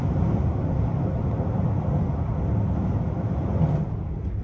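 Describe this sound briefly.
Running noise inside the cabin of an electric limited express train.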